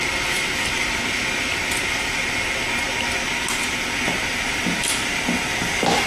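Steady background hiss with a few short clicks and taps in the second half, the sharpest about two-thirds of the way through.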